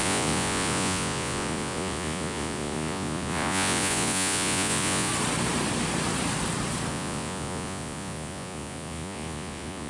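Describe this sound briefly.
Sea waves breaking and washing onto a rocky shore.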